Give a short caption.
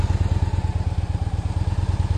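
2010 Victory Vision's V-twin engine running as the touring motorcycle rolls up close.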